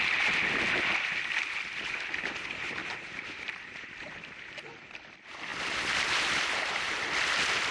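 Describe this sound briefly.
Rush of water and spray from a kite-powered kayak's hull cutting fast through choppy sea.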